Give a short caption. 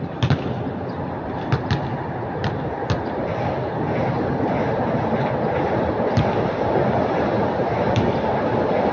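Basketballs bouncing on a hard outdoor court, with irregular sharp knocks from balls striking the rim and backboard, over a steady background of indistinct voices.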